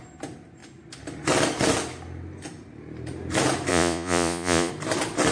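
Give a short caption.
Pneumatic impact wrench hammering in a series of bursts, some long and some short, as it runs the lug bolts of a car wheel tight while the wheel is refitted.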